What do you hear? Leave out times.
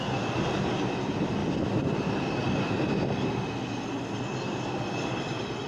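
New York City subway train running into the station alongside the platform: a loud, steady rumble of steel wheels on rail.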